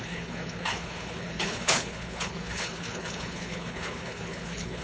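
Steady drone of commercial kitchen equipment, with two short knocks about one and two seconds in.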